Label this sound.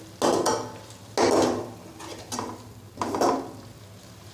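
spatula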